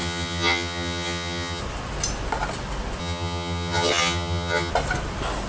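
A few light clinks and clicks of stainless steel kitchenware, the steamer tray and plate, as steamed kozhukattai are taken out; the loudest clink comes about four seconds in, over a faint low hum.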